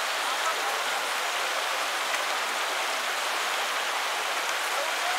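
River water running steadily over a gravel and stone bed, an even rushing noise.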